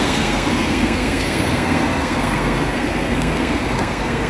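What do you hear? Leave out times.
Steady road-traffic noise at a busy city junction: cars, vans and buses running past in a continuous low rumble.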